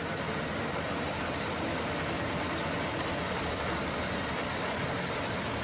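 Maxxi Bimo 102 rice combine harvester running steadily as it cuts and threshes standing paddy, its engine and harvesting mechanism making a continuous machine noise that holds level throughout.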